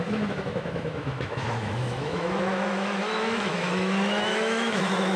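Citroën C3 rally car's engine accelerating hard towards the listener. Its pitch climbs, drops at a gear change about three and a half seconds in, climbs again and drops at another change near the end, growing louder as the car comes close.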